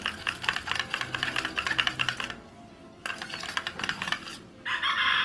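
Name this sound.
stirring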